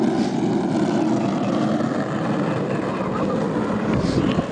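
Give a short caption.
A cardboard box with a person inside moving fast over an asphalt street, giving a loud, steady rumble from its bottom running on the road surface.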